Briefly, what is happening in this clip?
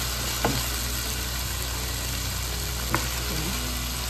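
Food sizzling in hot oil in a pan while being stirred, a steady frying hiss with occasional sharp clinks of the spatula against the pan.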